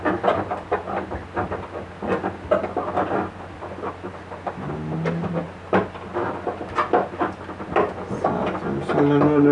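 Handling noise from an HDMI plug being fumbled into a TV's side port: light plastic scrapes and several sharp clicks as the plug is turned and pushed home, with a few low murmurs and breaths.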